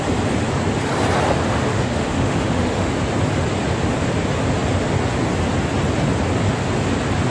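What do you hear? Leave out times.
Steady rushing of stream water.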